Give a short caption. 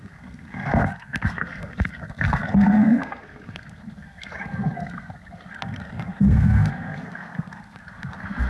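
Muffled water sloshing and gurgling heard through a camera held underwater as snorkelers swim and kick near the surface, in uneven surges with a few sharper splashes and knocks.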